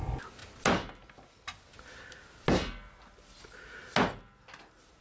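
A cleaver chopping a green vegetable on a wooden cutting board: three hard chops about a second and a half apart, with a couple of lighter knocks between them.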